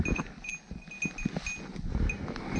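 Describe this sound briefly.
Footsteps crunching on dry leaf litter and brushing through branches during a steep scramble, with a small bell on a pack jingling rapidly in time with the movement.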